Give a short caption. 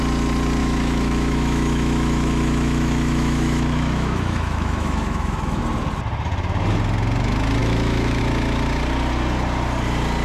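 Frontier OS27 portable bandsaw mill running, its small petrol engine driving the band blade through a Douglas fir log.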